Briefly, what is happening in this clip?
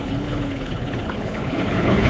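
V8 diesel engine of an Isuzu KC-LV380L route bus heard from on board.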